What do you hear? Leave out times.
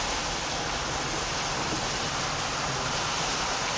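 Steady rush of mud and water spraying against the tyres and underbody of an off-road 4x4 driving through a waterlogged dirt track, heard from inside the cabin over the running engine.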